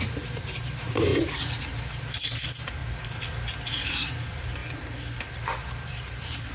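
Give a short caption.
Handling noise from a plastic Sony FM/AM Walkman Sports radio held in the hand: faint knocks and a short scratchy rub as fingers grip and turn the case.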